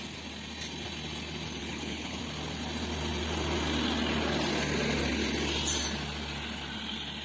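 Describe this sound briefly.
Passenger train coaches rolling past at speed, a steady rumble of wheels on the track with a low hum underneath.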